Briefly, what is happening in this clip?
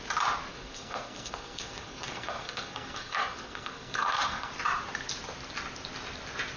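Golden lab puppy eating dry food from a plastic bowl: irregular faint crunching and clicks of kibble knocking against the bowl.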